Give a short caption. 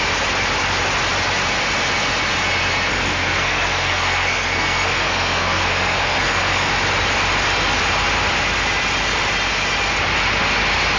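Large sawmill band saw running and cutting through a log: a loud, steady machine noise with a strong high hiss.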